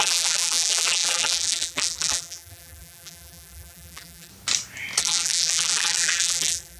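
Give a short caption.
Crinkly packaging being handled and unwrapped by hand, in two spells.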